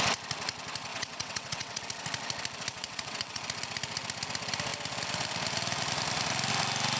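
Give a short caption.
Old Briggs & Stratton small engine with a one-piece Flo-Jet carburetor running fast.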